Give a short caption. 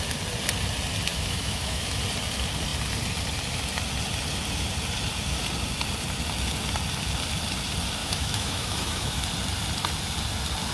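Chicken pieces sizzling steadily in a frying pan over a canister gas camping stove, with a few small pops.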